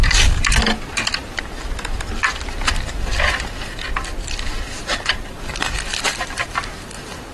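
Scattered light clicks and taps of gear being handled, irregular and faint, with a low rumble that stops just under a second in.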